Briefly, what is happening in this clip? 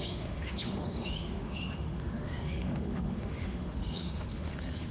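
Several wild birds chirping and singing in woodland.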